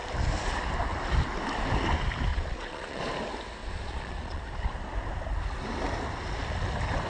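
Small, gentle waves washing up and drawing back on a shingle-and-sand beach, with wind rumbling on the microphone.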